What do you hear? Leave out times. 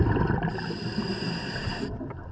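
Scuba diver breathing through a regulator underwater.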